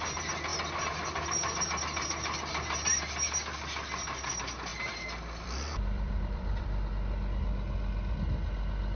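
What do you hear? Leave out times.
Shantui bulldozer's diesel engine working under load, with a constant rattle of clanking from the machine and its tracks.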